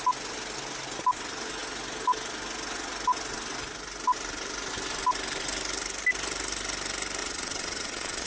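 Old-film countdown leader: a steady film-projector clatter with a short beep every second, seven in all, the last one higher. The sound cuts off suddenly about eight seconds in, leaving a few faint clicks.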